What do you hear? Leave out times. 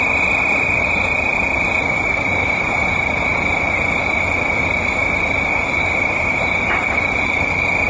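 Crickets trilling: one steady, unbroken high-pitched note over a faint hiss.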